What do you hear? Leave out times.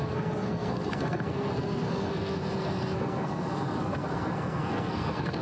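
Electric scooter riding along under a steady rush of wind and road noise.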